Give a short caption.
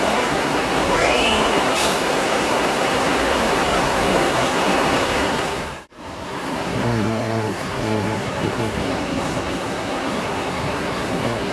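Fast mountain stream rushing over rocks in white-water rapids: a loud, steady rush of water.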